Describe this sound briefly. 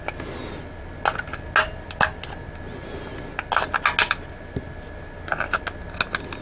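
Irregular plastic clicks and taps as AA batteries are taken out of and fitted into an air-conditioner remote control's battery compartment, and the snap-on battery cover is put back.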